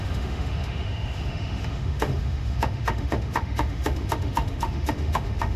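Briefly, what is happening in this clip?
Cleaver chopping cucumber on a thick wooden chopping block.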